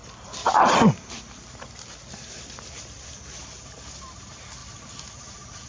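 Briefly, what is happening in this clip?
Macaque calls.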